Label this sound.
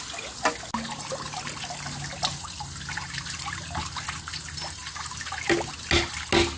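knocking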